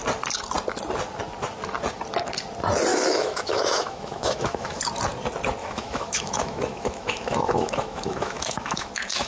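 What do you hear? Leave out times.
Close-miked eating sounds of raw shrimp: a dense, irregular crackle of shells being cracked and peeled by hand and chewed, with a couple of longer, louder wet sucking sounds.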